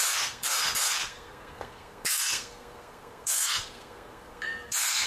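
Compressed-air blow gun giving six short blasts of hiss through the oil passages of a Porsche 912 crankshaft's journals, clearing them of debris after washing.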